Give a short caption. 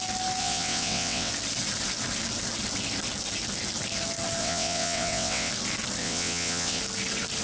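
Thick Akita beef steak sizzling in its own juices on a teppanyaki steel griddle.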